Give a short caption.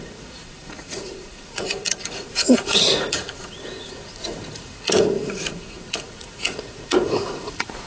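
Scattered metal clicks, taps and light knocks as parts of a hay baler's knife mechanism are handled and refitted by hand.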